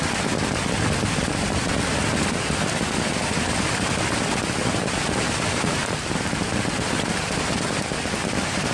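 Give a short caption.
Steady rain falling, a dense even hiss.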